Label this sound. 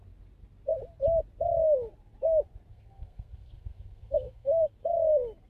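dove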